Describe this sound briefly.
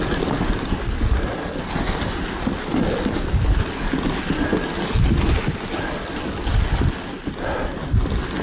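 Mountain bike rolling along a singletrack covered in dry fallen leaves: tyres crunching through the leaves, with irregular knocks and rattles from the bike over bumps and wind noise on the microphone.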